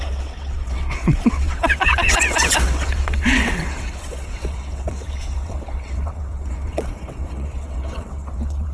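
A steady low rumble, with a short burst of a person's voice in quick pulses about one and a half seconds in, followed by a brief falling vocal sound.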